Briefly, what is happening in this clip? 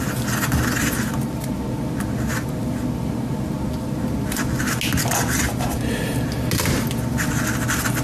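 A blade scraping and slitting rubbery heat-shrink tubing on an antenna duplexer.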